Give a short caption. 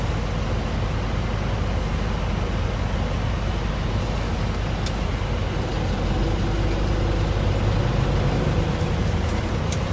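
Engine and road noise heard inside a school bus's cabin as it crawls in stop-and-go traffic: a steady low rumble.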